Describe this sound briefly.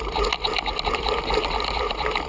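Mountain bike riding fast down a dirt forest trail: tyres rolling over earth and loose stones, with the bike rattling and clicking over the bumps and wind rushing over the microphone.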